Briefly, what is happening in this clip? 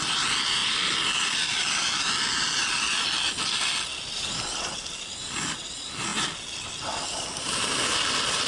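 Portable gas burner on a screw-on gas canister, hissing steadily as its flame singes the last down off a plucked drake.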